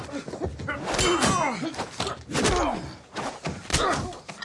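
Hand-to-hand fight: a string of heavy thuds and blows, with men's grunts and strained, falling cries between them.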